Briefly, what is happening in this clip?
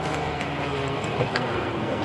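Catamaran's engine running steadily as the boat moves away from a just-released mooring ball.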